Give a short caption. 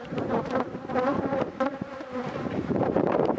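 Honeybees buzzing around an opened hive as its comb frames are worked: a dense, continuous hum with several louder, wavering buzzes rising out of it.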